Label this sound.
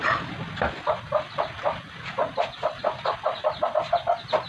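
machete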